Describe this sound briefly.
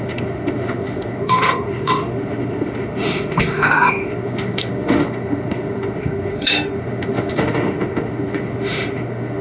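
A person eating chicken soup: chewing and mouth noises, with a metal spoon clinking lightly against a ceramic bowl a few times.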